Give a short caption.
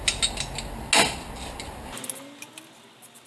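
Hand tools working on a car engine: scattered clicks of metal on metal.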